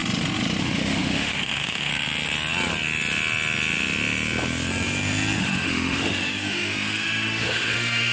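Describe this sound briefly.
Small engines of a youth dirt bike and a mini quad running and revving, their pitch rising and falling as they pull away across sand.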